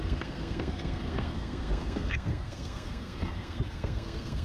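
Wind and handling noise rumbling on a hand-held camera's microphone, with scattered knocks and rustles as people climb through a van's sliding door.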